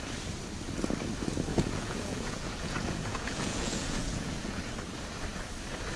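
Wind buffeting the camera microphone in a steady low rumble while skiing downhill, with skis hissing and scraping over groomed snow and a few small clicks.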